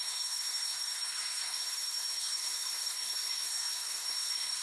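Handheld heat gun blowing steadily: a rushing hiss with a thin, steady high whine.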